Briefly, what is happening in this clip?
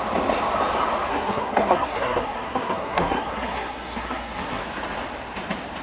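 N700-series Shinkansen train pulling out of a station. Its running noise fades steadily as it moves away, with scattered wheel clicks over the track.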